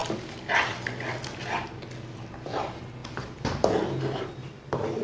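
Wooden spoon stirring a thick, wet mix of grated coconut and milk in a nonstick frying pan: soft scraping and squelching strokes about once a second.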